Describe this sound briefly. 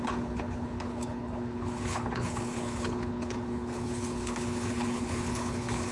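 Steady two-tone mechanical hum of a running fan or appliance, with a few faint scattered clicks and taps.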